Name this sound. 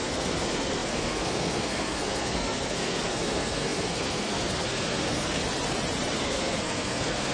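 waterfall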